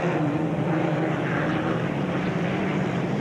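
Unlimited hydroplane racing flat out, its Rolls-Royce Merlin V12 piston aircraft engine giving a loud, steady drone.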